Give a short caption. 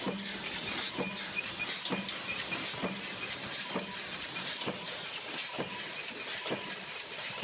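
Punch press running continuously, stamping parts in its die.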